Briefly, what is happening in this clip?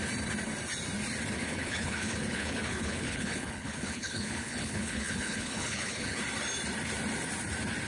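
A heavy freight train of open-top gondola wagons rolling past close by: steady noise of many steel wheels running over the rails.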